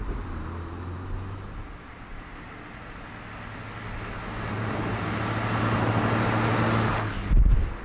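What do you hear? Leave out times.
Vauxhall Viva driving past.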